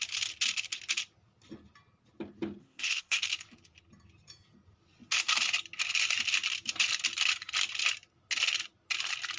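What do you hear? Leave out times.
Aluminium foil crinkling and rustling in irregular bursts as potato slices are pressed down onto a foil-lined baking pan.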